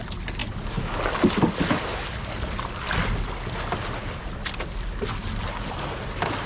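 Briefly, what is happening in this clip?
Water sloshing against a small boat's hull at sea.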